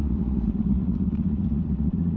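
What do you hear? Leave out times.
1000 cc V-twin ATV engine running steadily.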